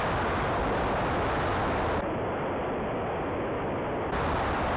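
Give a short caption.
Onboard microphone on an RC model plane picking up a loud, steady rushing noise of wind buffeting and the electric motor and propeller as the 3D-printed Cessna 152 comes in low and rolls along the runway.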